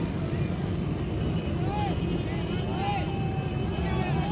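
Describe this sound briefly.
A pack of motorcycles running together close by, a dense, steady engine rumble.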